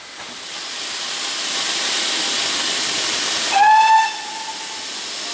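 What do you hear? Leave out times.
Steam locomotive (GWR Hall class 4-6-0 Swithland Hall) moving off with steam hissing.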